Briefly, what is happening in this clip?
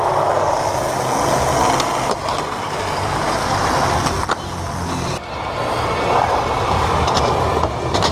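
Skateboard wheels rolling on a smooth skatepark floor, a steady low rumble, with the sharp clack of boards popping and landing now and then.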